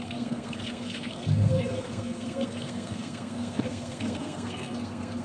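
Pointed gourd pieces frying in hot mustard oil in a steel kadai: a steady low sizzle with faint scattered crackles.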